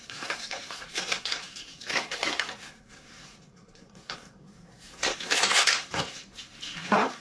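Paper and tape wrapping crinkling and tearing as a small item is unwrapped by hand, in irregular rustles with a short lull midway.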